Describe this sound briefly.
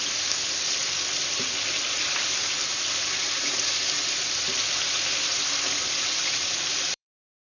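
Flour-coated chicken wings deep-frying in hot oil: a steady, crackling sizzle.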